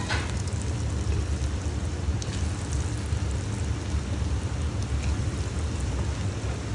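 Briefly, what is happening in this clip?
Potato fries deep-frying in hot oil.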